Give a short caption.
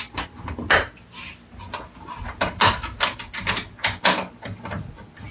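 Irregular knocks, clunks and taps of wooden sauna wall panels being shifted and handled during assembly.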